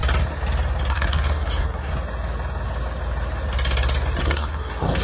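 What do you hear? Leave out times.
Swaraj 855 tractor's diesel engine running under load as it pulls a heavily loaded trolley.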